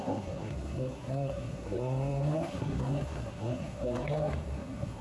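A Maruti Suzuki Gypsy 4x4's petrol engine revving up and down repeatedly under load while driving off-road, its pitch rising and falling every second or so.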